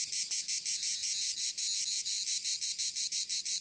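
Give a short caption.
A loud chorus of cicadas.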